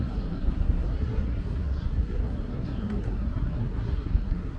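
Small birds chirping in short, quick, falling notes, repeated every half second to a second, over a steady low rumble of street noise.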